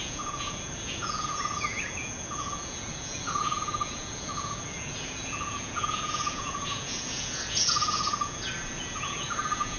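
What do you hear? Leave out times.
A steady high-pitched insect trill.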